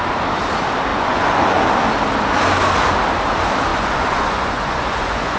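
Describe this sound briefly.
A freight train hauled by an electric locomotive running past on the rails, with a steady rumble of wheels on track.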